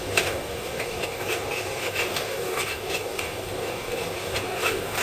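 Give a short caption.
Tap water running into a sink while a toothbrush scrubs softened paint off a small plastic miniature, the bristles scraping in busy spells.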